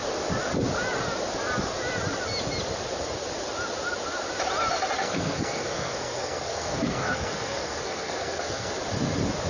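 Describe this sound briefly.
Many short bird calls over a steady outdoor hiss, with scattered soft knocks.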